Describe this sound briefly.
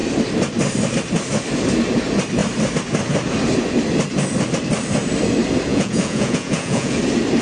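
Ringling Bros. and Barnum & Bailey circus train cars rolling steadily past: a continuous rumble with a rapid stream of wheel clicks over the rail joints.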